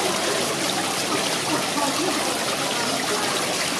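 Dome (mushroom) fountain jets: sheets of water spilling over the bell shapes and splashing into a shallow basin, a faint steady splashing.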